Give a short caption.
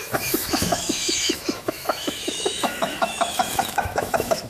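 A man laughing hard. It opens with a sudden loud burst of laughter.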